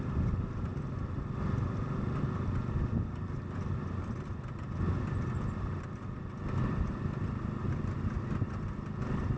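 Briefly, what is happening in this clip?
Small vehicle engine running steadily while driving along the road, with wind and road noise from the open-sided vehicle.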